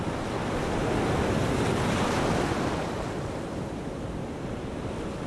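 Ocean surf: a wave swells and washes in about one and a half seconds in, then eases back to a steady hiss of sea.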